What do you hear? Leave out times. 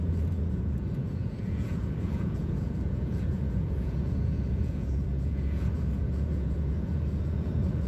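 Steady low rumble of tyres and engine heard from inside a moving vehicle's cabin at road speed.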